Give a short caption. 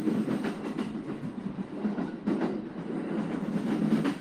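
JR East E217 series electric train running on the rails, heard from the cab at the coupling between two units: a steady rumble of wheels and running gear with several sharp clacks as it goes.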